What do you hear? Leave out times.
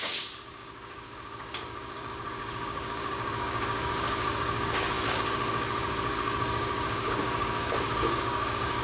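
Compressed-air blow gun blasting dirt out of a truck cab.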